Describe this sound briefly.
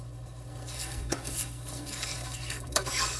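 Curry gravy sizzling in a stainless steel sauté pan while it is stirred with a metal slotted spatula, with scraping and a few sharp clinks of metal on metal.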